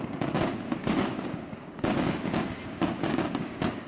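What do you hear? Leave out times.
Fireworks display.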